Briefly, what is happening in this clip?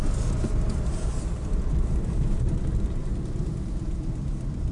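Car driving over a rough road, heard from inside the cabin as a steady low rumble.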